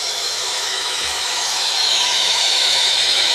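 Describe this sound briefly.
Brazing torch flame hissing steadily while copper refrigerant lines are brazed onto a new heat pump compressor.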